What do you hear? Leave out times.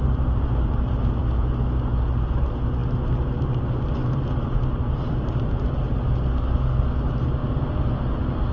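Steady road noise and engine hum heard from inside a car cruising on a wet highway.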